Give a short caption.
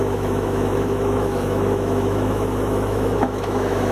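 Mini excavator's diesel engine running steadily, with crackling and scraping as a paper bag of cement is emptied into a wooden mixing bin.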